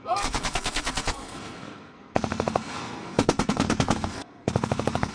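M240 belt-fed 7.62 mm machine gun firing several short bursts of about ten rounds a second, each burst trailing off in a fading echo.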